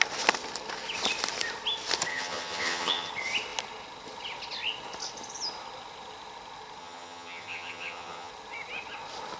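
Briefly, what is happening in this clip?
Wild songbirds singing and calling.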